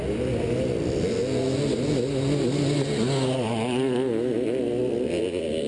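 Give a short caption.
1981 Can-Am MX-6B 400's single-cylinder two-stroke engine racing under load, its revs rising and falling again and again through the run, heard close up from a camera mounted on the bike.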